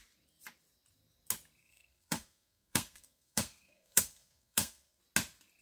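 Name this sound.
chopping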